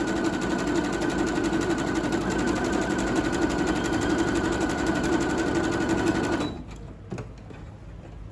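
Singer computerized sewing machine stitching a baby picot hem at a short stitch length, running at a steady, even speed, then stopping abruptly about two-thirds of the way through. A single click follows shortly after it stops.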